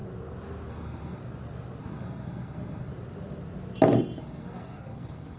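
A single short, sharp knock about three and a half seconds in, from handling the phone's packaging and accessories on a table, over a steady low hum.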